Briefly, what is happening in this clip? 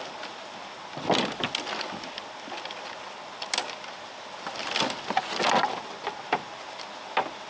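Wooden poles and bamboo being shifted and pulled from a pile, knocking and clattering against each other in irregular knocks and thuds with quiet gaps between.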